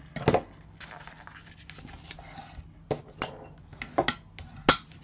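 Black cardstock being folded along its score lines and burnished flat with a bone folder: paper rustling and scraping, broken by several short, irregular clicks and taps.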